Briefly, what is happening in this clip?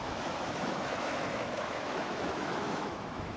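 Small waves breaking and washing up the sand at the water's edge, with wind buffeting the microphone.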